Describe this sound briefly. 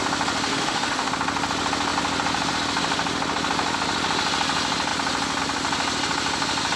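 Homemade engine-driven circular saw bench running steadily while its blade rips a long plank of medang timber lengthwise. The high hiss of the cut rises and eases as the plank is fed through.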